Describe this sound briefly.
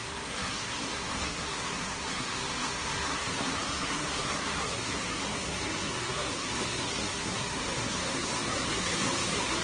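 Steady rush of flowing mountain water, growing gradually louder throughout.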